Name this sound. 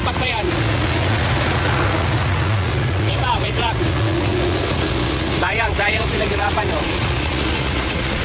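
truck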